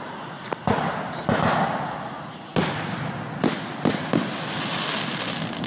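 Aerial firework shells bursting overhead: about eight sharp bangs in an irregular run, some in quick pairs, with the last three close together a little under four and a half seconds in.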